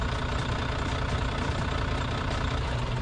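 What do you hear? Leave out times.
Volvo D13 inline-six diesel engine idling steadily just after starting, running with the variable-geometry turbo's actuator unbolted while the mechanic checks why the engine chokes out.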